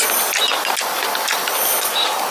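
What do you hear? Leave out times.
Close-up eating sounds of rice soup: wet chewing and mouth clicks.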